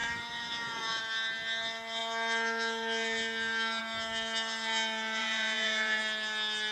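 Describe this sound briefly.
Rossi .53 two-stroke glow engine of a CAP 232 model aerobatic plane in flight overhead. It runs continuously.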